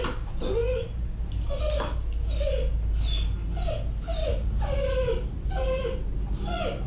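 Dog whining in a long string of short calls, each one falling in pitch, about two a second.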